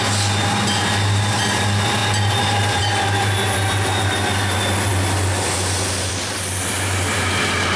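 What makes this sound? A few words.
freight train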